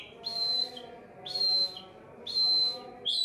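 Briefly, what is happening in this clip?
A caged murai batu (white-rumped shama) singing prenjak (prinia) calls it has learned to mimic.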